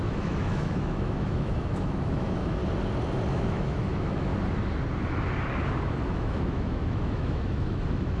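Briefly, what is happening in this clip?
Steady low rumble of a vehicle driving along a paved street, with wind buffeting the microphone and a few faint swells from passing traffic.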